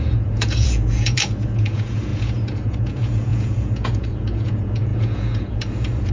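Metal clicks and clinks of rocker parts being handled on a rocker shaft over a cylinder head, with one sharp click about a second in and a few faint ticks after, over a low steady hum.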